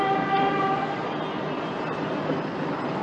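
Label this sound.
vehicle horn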